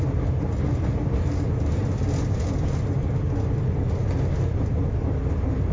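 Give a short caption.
Class 14 diesel-hydraulic locomotive's Paxman Ventura V6 diesel engine running steadily under way, heard from the cab along with the train's running noise.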